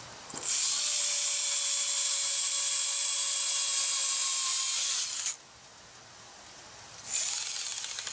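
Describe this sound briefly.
Electric hand drill boring holes into the old wooden handle wedged in a sledgehammer head's eye, to drill it out. It runs in several bursts: three long runs and two short ones. Its whine sags and wobbles in pitch as the bit loads up in the wood.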